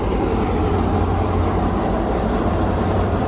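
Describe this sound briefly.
Tractor-driven wheat threshing machine running steadily: an even low engine drone with a dense rushing noise over it.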